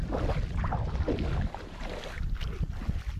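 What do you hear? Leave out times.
Shallow water sloshing and splashing around a wading fisherman's legs as a wet gill net is hauled through it, with wind buffeting the microphone in a heavy rumble.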